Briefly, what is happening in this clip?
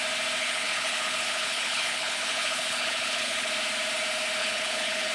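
DTJ 100 stone cutting machine's large circular saw blade and drive motor running while cutting a stone block under water spray: a loud, steady grinding hiss over a steady whine.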